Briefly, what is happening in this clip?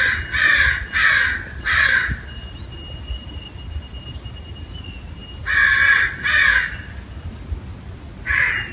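Crow cawing in runs of three to six harsh calls.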